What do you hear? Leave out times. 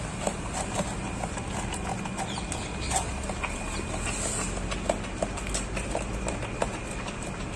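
Rottweiler puppy licking ice cream out of a small paper cup on a tile floor: a faint, irregular run of wet licking clicks.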